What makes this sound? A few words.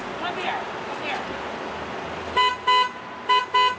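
bus horn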